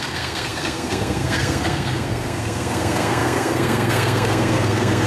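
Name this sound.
motor scooter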